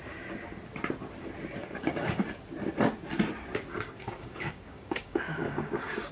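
Packaging rustling and clicking as a box is opened and its contents unwrapped by hand, with one sharp click about two and a half seconds in.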